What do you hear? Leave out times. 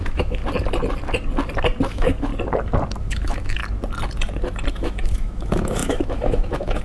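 Close-miked chewing of soft, chewy stewed intestines: a steady run of many small wet mouth clicks.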